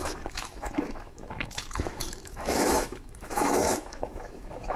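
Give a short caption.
Close-miked eating of luosifen rice noodles.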